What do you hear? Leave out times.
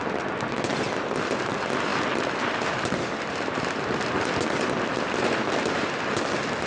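Many fireworks and firecrackers going off at once across a city: an unbroken crackle of overlapping bangs and pops, many close together.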